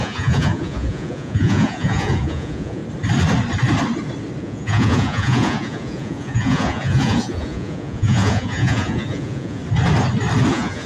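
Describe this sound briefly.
Freight train rolling past.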